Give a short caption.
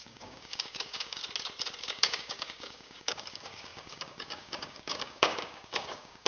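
Gloved hands fitting an intake inlet hose and its hose clamps onto the throttle body: a steady run of small clicks, rubbing and rustling.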